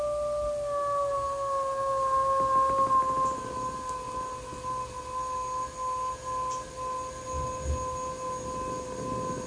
Sound effects > Objects / House appliances
MOTRSrvo-Samsung Galaxy Smartphone, CU Servo Motor, Bed, Raise, Creaks Nicholas Judy TDC
A bed servo motor raising with creaks.
bed, creak, motor, Phone-recording, raise, servo